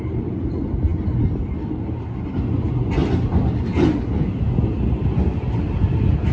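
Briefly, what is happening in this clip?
Tokyo Metro Marunouchi Line 2000 series subway train approaching and running past on the track, a low rumble of wheels on rail that grows steadily louder.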